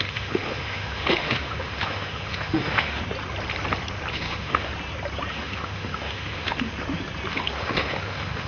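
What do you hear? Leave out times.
Lake water lapping faintly.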